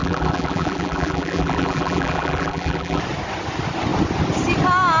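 Strong wind buffeting the phone's microphone, a loud steady rumble. Near the end comes a short wavering pitched sound.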